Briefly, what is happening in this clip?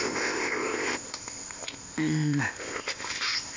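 A person eating roasted duck eggs with loud mouth sounds: chewing, lip-smacking and short 'mm' noises coming in bursts. A steady high insect buzz, crickets or similar, runs underneath.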